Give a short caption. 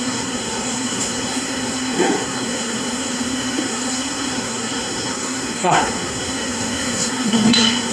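A steady electrical hum, with about five sharp metallic knocks as a steel belt pulley and small parts are handled and set down on a diamond-plate steel table.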